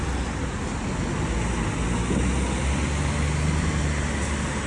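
Outdoor street noise: road traffic with a steady low rumble.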